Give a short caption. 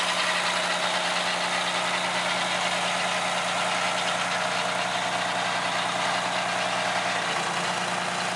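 1989 Flxible Metro transit bus diesel engine idling steadily, heard close to its exhaust, which sounds unusually loud to its owner.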